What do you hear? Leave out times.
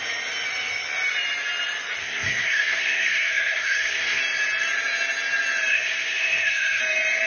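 Electric rotary buffer running with a compound-loaded pad pressed on a wooden rifle stock, cutting out sanding scratches. Its motor whine is steady, with a pitch that wavers up and down as the pad is worked along the wood.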